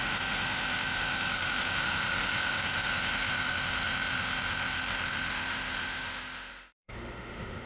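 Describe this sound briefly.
Milwaukee M18 cordless SDS-Max rotary hammer with a ground-rod driver attachment hammering a 10-foot copper ground rod into the ground.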